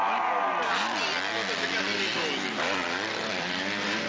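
MX2-class motocross bike engines revving hard on the race track, the pitch rising and falling again and again as the riders work the throttle over the jumps.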